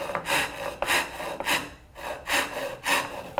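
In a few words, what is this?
handsaw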